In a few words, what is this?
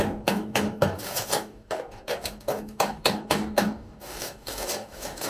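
hand tool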